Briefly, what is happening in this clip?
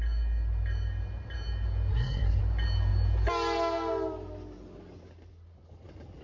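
MBTA F40PH-3C diesel locomotive sounding its Nathan K5LA five-chime horn over the heavy rumble of its engine.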